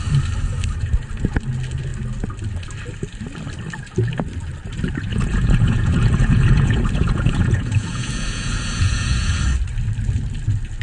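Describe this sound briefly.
Scuba diver breathing through a regulator, heard underwater.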